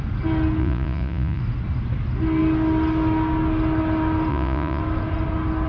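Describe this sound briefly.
Locomotive horn sounding long, long, short, long, the grade-crossing signal, over the train's steady low rumble.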